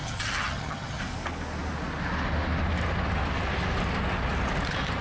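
Double-headed steam train, SNCF 241.A.65 and 241.P.17 4-8-2 locomotives, approaching. Its low rumble and exhaust grow louder from about two seconds in.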